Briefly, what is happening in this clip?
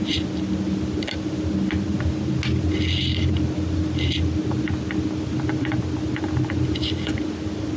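Miniature kitchen knife cutting through fruit on a tiny wooden cutting board: faint, irregular clicks and short scrapes as the blade goes through the fruit and taps the board, over a faint steady hum.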